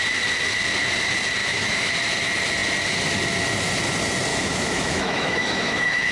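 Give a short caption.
F-16 Fighting Falcon's single turbofan jet engine running steadily as the fighter taxis: a steady high whine over a constant rush of jet noise.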